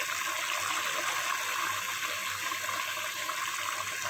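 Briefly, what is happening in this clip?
Steady sizzling hiss from a pot of chicken masala cooking on the stove, with no sharp knocks or breaks.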